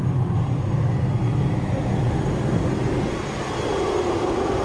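Turboprop airliner's engine running steadily on the apron: a low rumble with a faint high turbine whine.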